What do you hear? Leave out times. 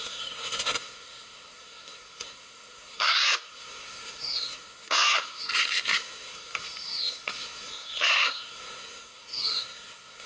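Crows cawing.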